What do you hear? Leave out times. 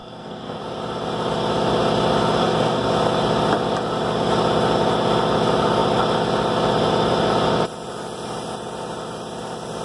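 Compressed-air paint spray gun hissing in two passes.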